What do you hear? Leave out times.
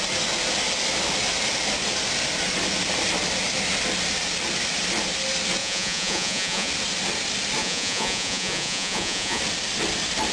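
Bulleid West Country class steam locomotives standing in steam, hissing steadily.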